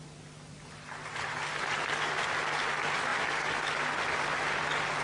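Audience applauding. The clapping starts about a second in and then holds steady.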